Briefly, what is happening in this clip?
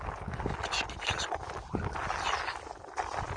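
A German shepherd wading in shallow, calm sea water, with water lapping and wind buffeting the microphone.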